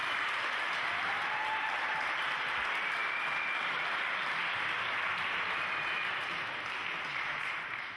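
A crowd applauding, the clapping fading out near the end.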